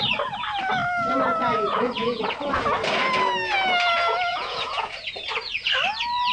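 Chickens: a constant chorus of chicks' quick, high, falling peeps. Three long drawn-out crowing calls rise over it, in the first and second seconds, midway, and near the end.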